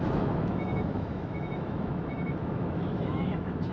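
Steady low rumble of a car's engine and tyres on the road, heard from inside the cabin while driving. Three faint short high beeps sound in the first half.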